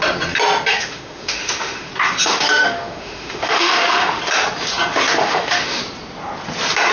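Metal parts and wiring connectors clinking and rattling on a motorcycle frame as they are handled, in several short bursts with brief pauses between.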